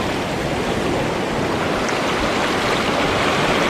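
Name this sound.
ocean waves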